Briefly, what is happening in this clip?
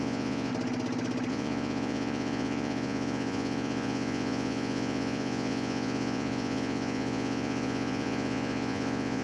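Motor of a narrow wooden river boat running steadily under way, a constant low engine hum.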